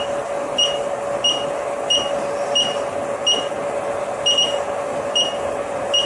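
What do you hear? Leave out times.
FeelElec FY6900 function generator giving a short, high beep with each click of its adjustment knob as the frequency is stepped.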